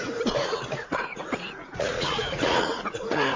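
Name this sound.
cough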